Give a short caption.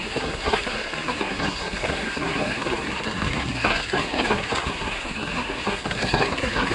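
Mountain bike ridden over a rough dirt and stone trail: a continuous rattle of tyres and frame over the ground, full of small knocks and clatters.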